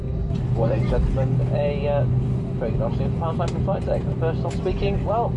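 Steady low hum of an Airbus A319's cabin with its engines at idle as the jet taxis after landing. A crew announcement comes over the cabin speakers on top of it.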